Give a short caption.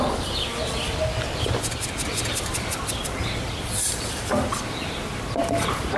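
Crushed biscuit crumbs poured from a metal bowl into a glass mixing bowl and stirred in with a silicone spatula.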